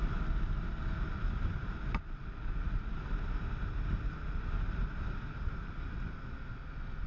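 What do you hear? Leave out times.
Wind rumbling on the action camera's microphone on a moving Honda CBR600F motorcycle, with the bike's inline-four engine note rising and falling underneath. The sound drops briefly a few times.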